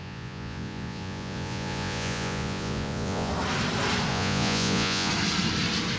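Boeing 787 Dreamliner's twin jet engines at takeoff power on the takeoff roll, a whine and rushing jet noise that grows steadily louder as the airliner speeds past, loudest about three and a half to five and a half seconds in, then begins to fade.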